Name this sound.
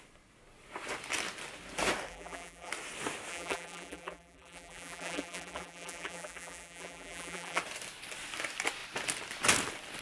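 packaging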